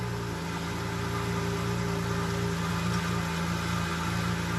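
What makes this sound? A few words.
car engine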